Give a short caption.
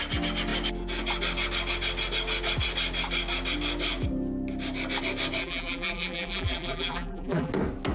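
A small hand saw cutting Tasmanian oak hardwood in quick, even back-and-forth strokes, in three runs with short pauses between.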